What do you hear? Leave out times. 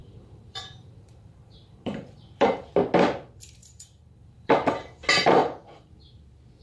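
Steel rail sections of a garage door opener clanking against each other and the floor as they are handled.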